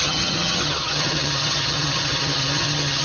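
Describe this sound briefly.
Cordless drill running steadily as a Spyder drill bit bores through extremely hard steel.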